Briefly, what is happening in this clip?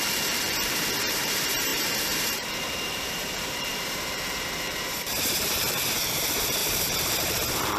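Helicopter running close by.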